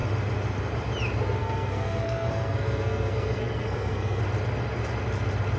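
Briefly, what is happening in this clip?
Diesel locomotive of a standing passenger train running at idle with a pulsing low hum.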